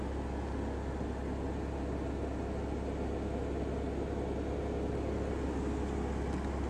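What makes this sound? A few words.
vehicle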